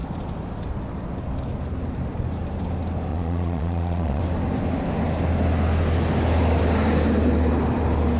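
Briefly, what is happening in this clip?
Highway traffic passing a moving bicycle: cars and trucks driving by, with wind rushing over the camera microphone.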